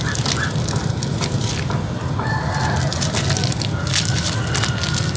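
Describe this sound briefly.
Clear plastic bag crinkling and rustling in short, irregular bursts as it is wrapped and tied around the cut end of a desert rose cutting. Faint bird calls sound in the background at times.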